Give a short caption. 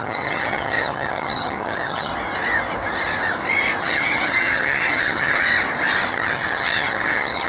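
Wild birds calling on and off, with some harsh calls, over a steady hiss of rain.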